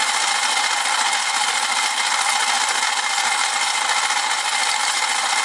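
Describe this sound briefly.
Molecular motion demonstrator running: its vibrating sides shake a trayful of glass marbles into a dense, steady rattle against the metal frame and the divider.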